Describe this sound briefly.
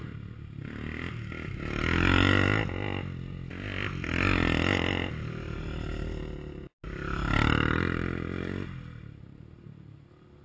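Engine revving in three rising and falling swells, rough and growling.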